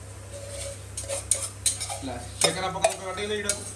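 A spoon stirring and scraping a pot of onion-tomato masala frying in oil, with irregular knocks against the pot and a faint sizzle. This is the masala being cooked down until the oil separates.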